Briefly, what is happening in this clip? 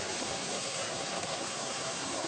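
E926 'East i' Shinkansen inspection train pulling away from the platform, its wheels rolling past.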